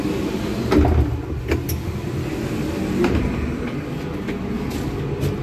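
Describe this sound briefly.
Steady low rumble inside a passenger railway coach.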